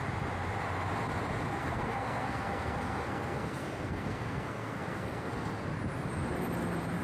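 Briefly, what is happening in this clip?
Street traffic and bus engine noise heard from the open top deck of a moving sightseeing bus.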